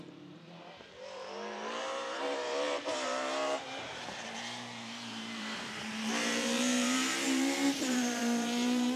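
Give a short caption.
Rally car engines at full throttle, among them a Porsche 911 and a Subaru Impreza, revving up and dropping back through gear changes as the cars pass one after another.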